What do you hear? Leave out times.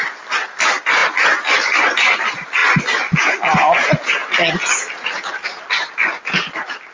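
An audience clapping and talking among themselves.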